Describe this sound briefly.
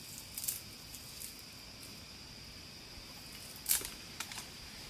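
Steady high-pitched insect drone, with a few sharp clicks and rustles scattered through it.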